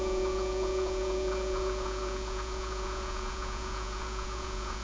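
Steady low electrical mains hum with a few held tones that fade out about two seconds in, leaving the hum and a faint hiss.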